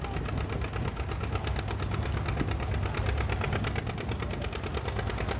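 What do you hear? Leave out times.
John Deere two-cylinder tractor engine running hard under load as it drags a weight-transfer sled down the pulling track. The engine note is steady and unbroken.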